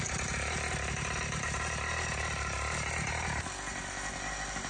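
Two-stroke petrol engine of a large-scale RC monster truck running just after a cold start on choke, with the choke now off. It runs hard at first, then drops to a quieter, lower running level about three and a half seconds in.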